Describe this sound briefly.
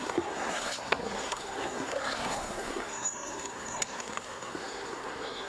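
River water rushing steadily.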